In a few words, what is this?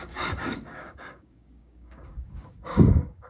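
breathing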